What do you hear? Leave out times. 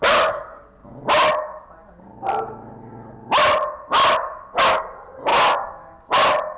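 A dog barking over and over.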